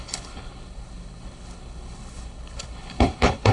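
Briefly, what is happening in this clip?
A trading card being slid into a plastic penny sleeve and a rigid top loader: soft rustling, scraping and small clicks.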